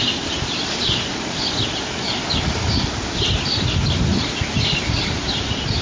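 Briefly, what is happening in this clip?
Outdoor ambience of small birds chirping over and over, over low rustling and scuffling.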